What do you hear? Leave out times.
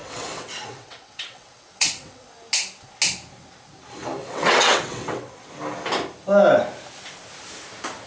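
Gas burner under a steel cheese vat being turned on and lit: several sharp clicks and bursts of gas hiss as the milk is put on to heat.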